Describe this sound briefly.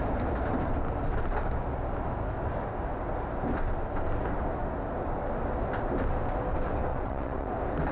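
Cabin noise of a city bus on the move: a steady low rumble under a faint steady whine, with scattered rattles and knocks.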